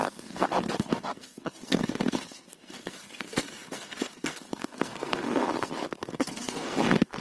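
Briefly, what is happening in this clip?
An ice chisel striking ice at an ice-fishing hole.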